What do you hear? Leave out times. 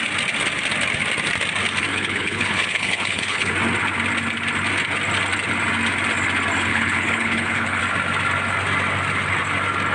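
Tractor diesel engine running steadily as the tractor drives.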